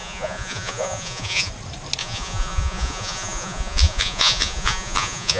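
Sharp cracks and snaps of burning or breaking sticks at a small wood cooking fire, about seven in quick succession a little after three and a half seconds in, over a low outdoor background.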